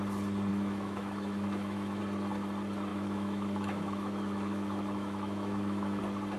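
Front-load washing machine moving water: a steady electric hum from a pump or valve over rushing water, switching on suddenly. The lowest hum tones drop away near the end.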